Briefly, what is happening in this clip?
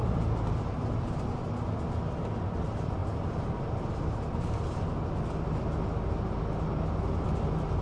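Inside a moving city bus: steady engine and road rumble with a faint steady whine.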